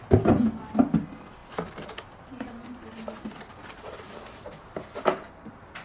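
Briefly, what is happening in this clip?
Cardboard speaker box and its packaging handled on a tabletop during unboxing: the lid lifted off, the box knocked and set down, and a fabric carrying strap pulled out, giving a string of scattered knocks, taps and rustles.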